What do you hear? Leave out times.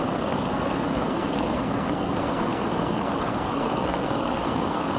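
Freight train of loaded open coal wagons rolling past close by: a steady, loud rolling noise of steel wheels on rail.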